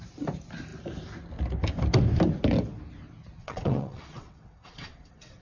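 Knocks and scrapes as a power cord's plug is worked out of a wall outlet: a cluster of sharp knocks about two to three seconds in and another single knock near four seconds.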